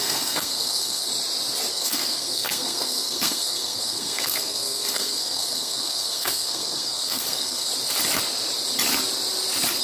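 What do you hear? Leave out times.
Steady high-pitched chorus of crickets or other insects.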